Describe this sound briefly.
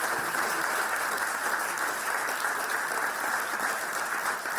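Audience applause.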